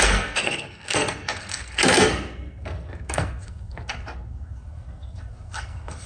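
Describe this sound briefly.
Metal socket tools working the driveshaft-to-pinion-flange bolts.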